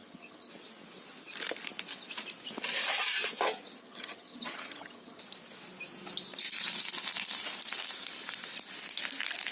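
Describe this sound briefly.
Scattered clinks, knocks and rustles of cooking things being handled.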